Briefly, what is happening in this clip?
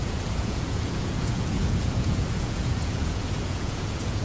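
Steady rain falling.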